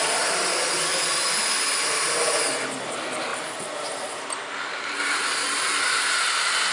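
Scale RC Linde forklift's hydraulic pump whirring with a hissing rush in two stretches, one starting just after the beginning and one in the second half, as the forks work a lumber pallet.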